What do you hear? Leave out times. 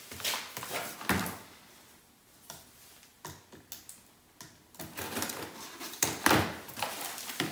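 Cardboard box being handled and opened on a wooden desk: scattered knocks and taps of the box against the desktop, a screwdriver scraping at the taped top, and bouts of rustling cardboard and plastic packaging as the bagged speakers are pulled out.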